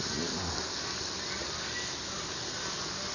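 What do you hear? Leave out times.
Slices of marinated beef sizzling gently in a nonstick pan over low heat as they are turned with chopsticks: a soft, steady hiss.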